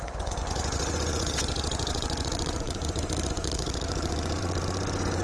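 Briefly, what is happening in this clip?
Harley-Davidson Sportster 883's air-cooled V-twin running under way on the road. Its note drops and climbs again several times as the bike rides along.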